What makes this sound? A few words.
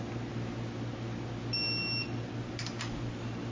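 torque wrench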